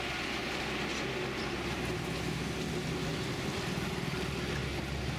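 A bus passing close by: its engine hums steadily over road noise.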